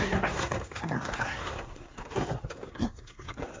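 A woman's voice making short murmurs without clear words, over the rustle and scrape of a large cardboard box being turned over in her hands.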